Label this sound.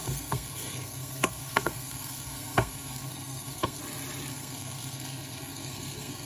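frying food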